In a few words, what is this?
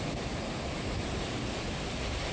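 surf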